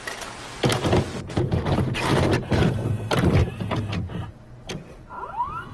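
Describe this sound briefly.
Videocassette recorder loading a tape.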